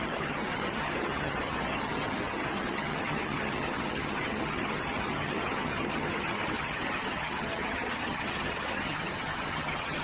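Running water rushing steadily, growing slightly louder about six and a half seconds in.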